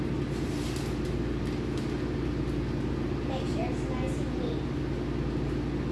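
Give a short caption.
A steady low machine hum runs throughout, with light crinkling and rustling as plastic film is stretched over foam meat trays. Faint voices are heard now and then.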